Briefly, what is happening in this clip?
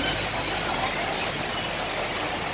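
Steady outdoor city ambience: an even hiss with a few faint whistle-like tones over it.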